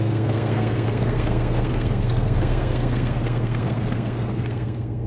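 A steady low rumble with a rushing, crackling noise over it that fades out near the end.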